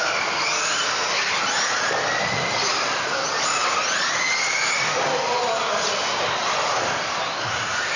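Several electric RC off-road cars of the modified class racing together, their motors whining up and down in pitch as they accelerate and brake, over steady tyre and chassis noise echoing in a large hall.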